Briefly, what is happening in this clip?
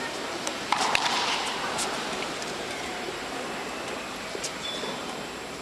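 Chatter of a large crowd of tennis spectators, with sharp pops of a tennis ball struck by racquets during play.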